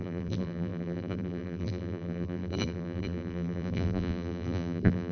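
Eating sounds: scattered small clicks and taps as crab legs are handled and dipped in a glass of butter sauce, the sharpest a little after four and a half seconds in, over a low steady hum.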